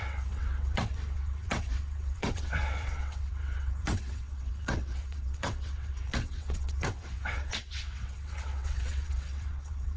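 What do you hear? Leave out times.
A dull-edged hatchet (tahra) chopping pine branches on a wooden stump.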